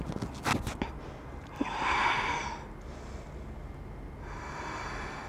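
A woman breathing audibly through the nose while holding a deep lunge: two long breaths, the first louder, about one and a half and four and a half seconds in.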